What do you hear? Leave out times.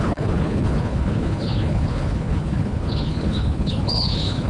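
Steady low rumble.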